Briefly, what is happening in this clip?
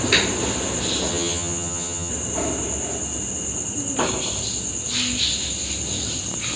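Crickets trilling steadily at a high pitch in the background, with a few faint clicks and rustles.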